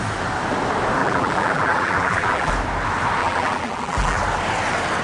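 Steady rush of road and wind noise from a car driving at speed, with low rumbles now and then.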